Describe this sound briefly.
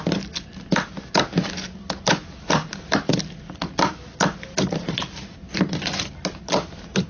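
Hands kneading and squeezing fluffy slime, its trapped air pockets popping in quick, irregular clicks and crackles.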